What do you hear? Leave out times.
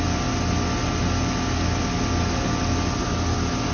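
Refrigeration vacuum pump running steadily with a pulsing hum while it evacuates an air-conditioning system.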